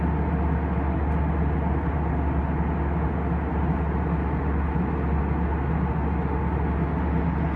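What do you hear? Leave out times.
Jet airliner cabin noise at cruise altitude: a steady, deep rumble of the turbofan engines and the air outside, unchanging throughout, with a few faint steady hums above it.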